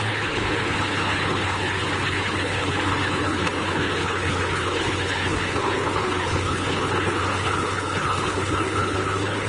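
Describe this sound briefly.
Heavy diesel dump truck engines running steadily while the beds tip up to unload soil. The low engine note shifts a few times.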